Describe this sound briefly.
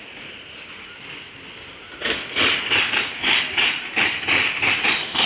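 Wheels of a passing CSX autorack freight train clattering over the rail joints.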